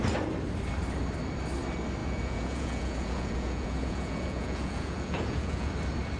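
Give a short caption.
Empty coal hopper cars rolling past in a steady rumble, with thin, wavering squeals from the wheels.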